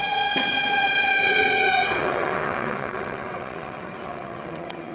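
A road vehicle's horn blowing one long, steady high note that cuts off about two seconds in, followed by the rush of the vehicle passing and fading away.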